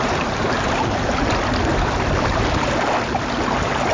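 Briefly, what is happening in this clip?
Small lake waves lapping and washing against a rocky shore, in repeated surges, with wind on the microphone.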